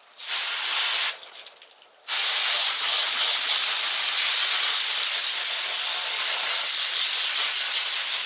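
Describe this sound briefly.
Garden hose spray nozzle jetting water into a car's engine bay to rinse off soaked-in degreaser, a steady loud hiss. The trigger is squeezed and released.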